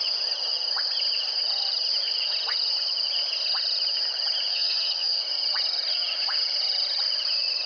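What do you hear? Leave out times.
Steady night-time insect chorus: two layers of high, fast-pulsing chirring carry on unbroken.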